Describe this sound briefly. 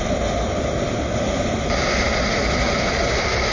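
Motorcycle engine running at road speed with wind noise on the microphone.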